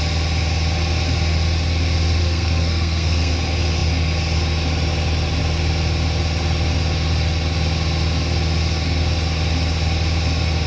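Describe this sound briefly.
Single-engine light aircraft's piston engine and propeller droning steadily, heard from inside the cockpit, with no change in pitch or power.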